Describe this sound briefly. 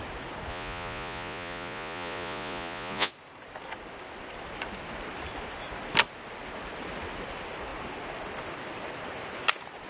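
Dry dead branches cracking sharply as they are snapped and handled for firewood.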